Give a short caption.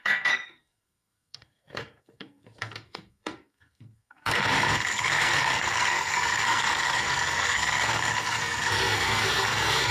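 Ice cubes going into a blender jar with a few separate clinks and knocks.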